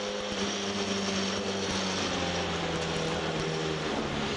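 Ford Escort RS2000 Mk2's four-cylinder engine heard from inside the cockpit at speed. Its note drops to a lower pitch about two seconds in as the car slows from high speed, and it breaks briefly near the end.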